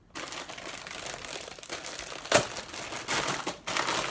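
Plastic packaging crinkling and rustling as a clothing item is handled and unwrapped from its bag. It starts after a brief silence and has one sharper crackle about two seconds in.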